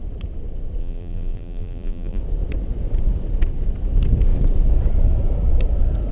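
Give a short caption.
Wind buffeting a camera microphone in paraglider flight: a loud, steady low rumble with a handful of sharp ticks scattered through it.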